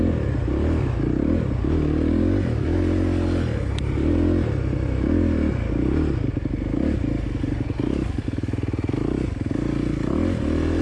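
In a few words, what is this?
dirt bike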